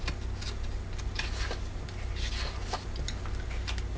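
Pages of a small paper pad being flipped over by hand: a series of short, light papery flicks at irregular intervals, over a low steady hum.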